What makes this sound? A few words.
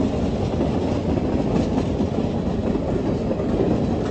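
train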